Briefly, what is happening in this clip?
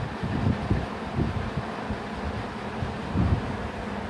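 Steady background noise with irregular low rumbling and no clear foreground sound.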